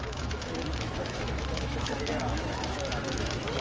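Large sculpture burning in a big open fire: steady crackling with many sharp pops over a low rumble of flames. A crowd's voices chatter throughout.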